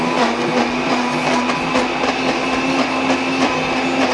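High-powered countertop blender's motor running steadily under load, its tamper pushed down into the jar, churning soaked walnuts, matcha and coconut oil into a thick cream.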